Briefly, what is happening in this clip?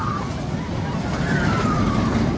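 Invertigo, a suspended shuttle roller coaster, rumbling as its train runs through the loop overhead, with a few high wails that rise and fall over the rumble.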